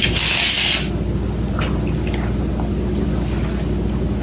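Steady low background hum, with a brief loud rustling noise about half a second in and a few faint clicks.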